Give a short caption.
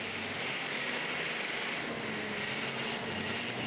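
School bus engine idling steadily, a low hum under a constant high-pitched hiss.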